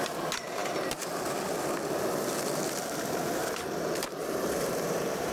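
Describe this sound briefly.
Skateboard wheels rolling on asphalt.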